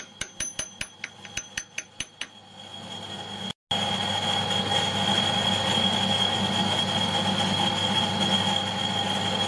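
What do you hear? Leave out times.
Metal-turning lathe running with a steady hum and a high whine while trepanning a steel ring blank.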